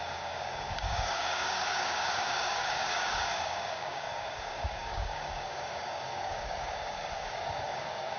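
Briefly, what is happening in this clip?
Hand-held hair dryer blowing steadily, drying a glued decoupage motif.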